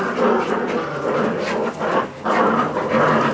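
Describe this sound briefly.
Several Jagdterrier puppies growling as they tug and tussle together over a cloth. The growling runs almost without pause.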